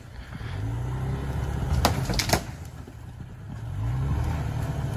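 Toyota Tacoma pickup engine revving up in two long surges while the truck works its knobby tyres through deep snow, trying to get unstuck. A couple of sharp clacks come about two to two and a half seconds in.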